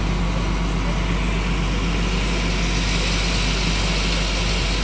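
Tow truck's engine idling steadily, a low even hum.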